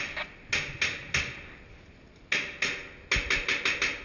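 Airsoft guns firing a string of sharp single shots with short echoing tails. Five or so come about a third of a second apart, then after a pause of about a second a quicker run of about six.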